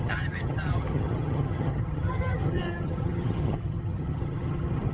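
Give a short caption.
Steady low road and engine drone inside a moving minivan's cabin, under ongoing conversation.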